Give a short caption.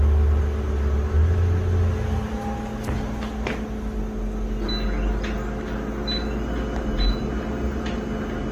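Touch-panel beeps of a Konica Minolta C227 copier as on-screen buttons are pressed.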